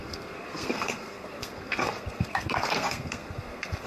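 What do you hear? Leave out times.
A steel ladle clinking and scraping against a metal pot and a ceramic plate while curry is served, in irregular clinks and knocks.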